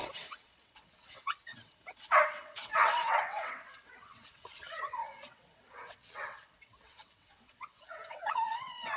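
Several dogs whining and yipping, with a few short barks, the loudest a little over one and a half seconds in.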